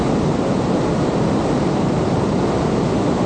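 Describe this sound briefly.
Big river rapid in high flood flow, around 6,000 cfs: the steady, unbroken rush of churning whitewater.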